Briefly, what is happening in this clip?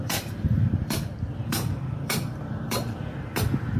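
A knife hacking and cracking through a plucked duck's rib cage.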